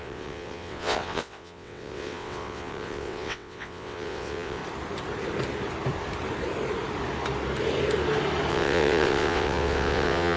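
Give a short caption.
Road traffic picked up by the microphone of a camera hanging from its wearer's neck.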